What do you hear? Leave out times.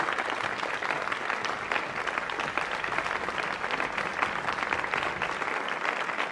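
Audience applause.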